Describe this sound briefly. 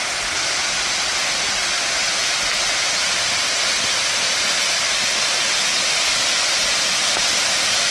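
Waterfall spilling down a rock face in a steady, even rush of water that grows slowly louder as it is approached. It is running at a low, late-summer flow.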